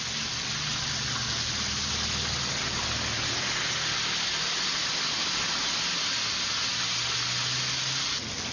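Pieces of gourami fish frying in hot oil in a wok: a steady, dense sizzle that eases slightly near the end.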